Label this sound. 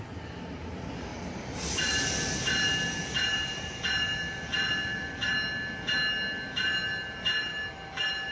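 train bell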